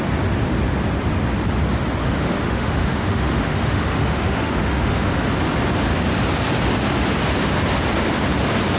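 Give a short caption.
Waterfall and river rapids rushing.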